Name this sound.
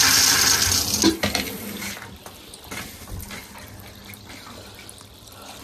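pouring feed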